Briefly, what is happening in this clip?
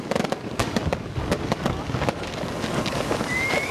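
Fireworks display: aerial shells bursting in a quick run of bangs.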